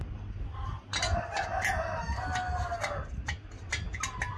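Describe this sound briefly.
A rooster crowing.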